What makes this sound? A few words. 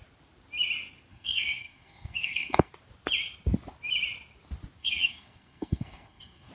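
bird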